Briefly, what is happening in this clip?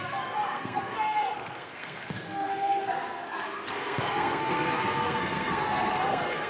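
Basketball being dribbled on a hardwood gym floor, with players' and spectators' voices calling out.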